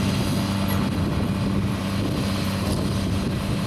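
Vehicle engine idling at a steady, even pitch.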